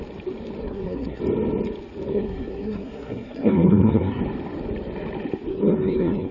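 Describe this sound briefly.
Muffled water sloshing and churning heard by a submerged camera, rising and falling in surges.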